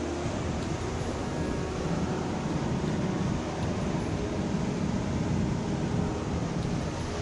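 Sea surf breaking and washing over a rocky shore: a steady rushing noise, swelling a little in the middle, with wind on the microphone.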